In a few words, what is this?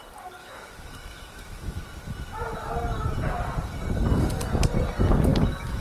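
dog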